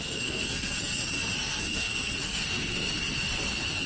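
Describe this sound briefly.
Flight-line noise of jet turbines: a steady high whine over a rushing hiss, with gusts of wind buffeting the microphone.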